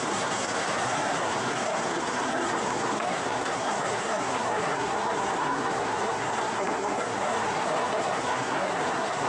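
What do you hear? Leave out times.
Large Leblond Model NI heavy-duty engine lathe running under power, a steady mechanical hum of motor and spindle gearing, broken by a few sharp clicks.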